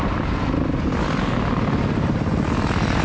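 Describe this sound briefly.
Dirt bike engine under load, heard from the rider's own bike, revving up and dropping back again and again as the throttle opens and closes along the trail. A steady rushing noise runs beneath it.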